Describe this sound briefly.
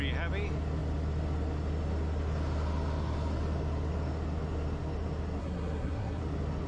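Truck's Cummins diesel engine cruising steadily at highway speed, heard inside the cab as a loud, even low drone with road noise. Short stretches of a voice come and go over it.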